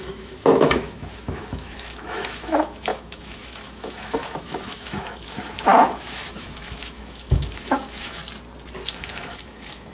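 Wooden spoon stirring cooked macaroni and cheese with egg and flour in a glass bowl: soft wet squishing and scraping with scattered clicks and a few louder knocks of the spoon against the bowl.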